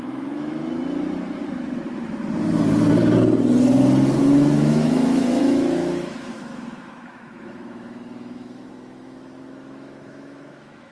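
Passenger coaches of a steam-hauled train rolling past on the rails, then fading away as the end of the train recedes. From about two and a half to six seconds in, a louder passing sound with pitch that bends up and down rises over it.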